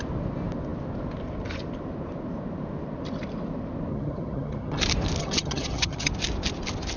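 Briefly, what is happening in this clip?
A knife scraping and cutting a fish laid on a coral rock: scattered scrapes and clicks.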